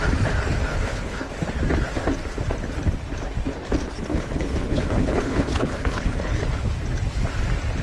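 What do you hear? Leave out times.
Mountain bike descending rough dirt singletrack at speed: wind buffeting the handlebar-mounted camera's microphone in a constant low rumble, over a steady stream of clicks and rattles from the tyres, chain and frame hitting rocks and roots.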